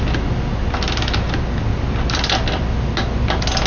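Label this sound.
ratchet wrench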